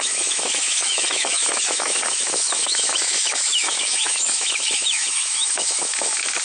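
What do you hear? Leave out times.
Outdoor bush ambience: birds chirping now and then over a steady high hiss, with many short crackles and rustles scattered throughout.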